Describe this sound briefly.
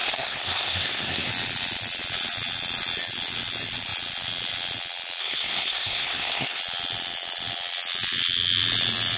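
Coil tattoo machine buzzing steadily while tattooing skin.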